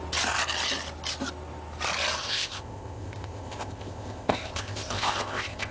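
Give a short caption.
Trowel scraping cement adhesive out of a bucket and spreading it on a concrete floor slab, in a run of short, irregular scrapes.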